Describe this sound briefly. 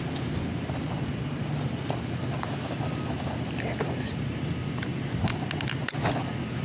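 Ratcheting PVC pipe cutter clicking as its blade is closed on a three-quarter-inch PVC irrigation pipe.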